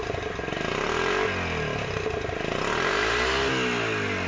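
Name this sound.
motorcycle engine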